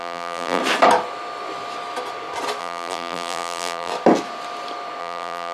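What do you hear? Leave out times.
Handling knocks as an iron weight is lifted off a thin plywood sheet and the sheet is picked up off its wooden stand. There are a few clunks.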